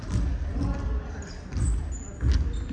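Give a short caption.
Basketball bouncing and sneakers squeaking on a hardwood court in a large, echoing gym, with players' voices behind.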